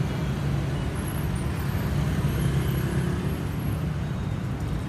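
Road traffic noise: a motor vehicle engine running at a steady low drone under a constant hiss of street noise.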